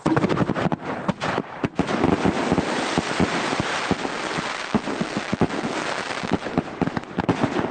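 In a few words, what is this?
fireworks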